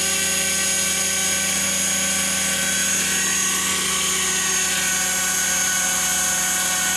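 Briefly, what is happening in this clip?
Radio-controlled scale MD500D helicopter spooling up.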